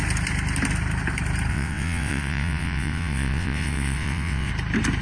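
Kubota L4018 tractor's diesel engine running steadily under load as it pulls a disc plough through soil, with a few sharp knocks, the loudest near the end.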